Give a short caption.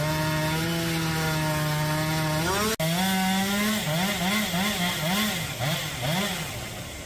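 Chainsaw cutting into a large maple trunk.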